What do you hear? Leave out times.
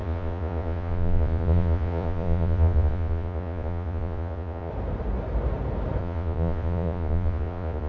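Car driving along a road: a steady low rumble of road and engine noise, with no sudden events.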